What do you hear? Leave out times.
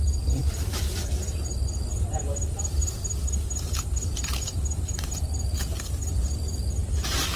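Scissors snipping through grass stems in scattered sharp clicks.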